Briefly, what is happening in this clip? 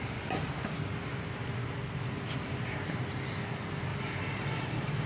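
Outdoor background ambience.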